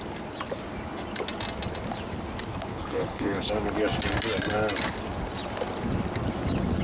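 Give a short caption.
Steady open-air background hiss on a small fishing boat on a lake.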